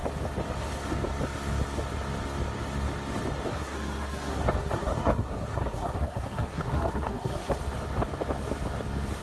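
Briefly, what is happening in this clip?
A small motorboat's engine runs steadily while water rushes and splashes along the hull and wind buffets the microphone.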